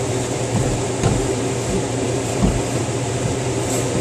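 A silicone spatula stirring soft biscuit dough in a ceramic mixing bowl, with a couple of faint knocks against the bowl, over a steady low background hum.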